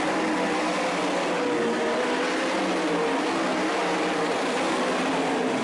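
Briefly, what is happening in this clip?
A pack of 410 winged sprint cars racing on a dirt oval, their methanol-burning V8 engines running hard. Several engine notes overlap, wavering up and down in pitch as the cars work through the turns.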